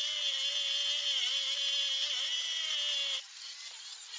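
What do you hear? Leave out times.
Angle grinder with a diamond-tipped disc grinding the steel mounting lugs off a Mazda RX8 seat runner.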